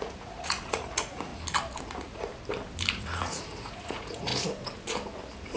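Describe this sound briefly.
Close-miked biting and chewing of a bakso meatball in spicy broth.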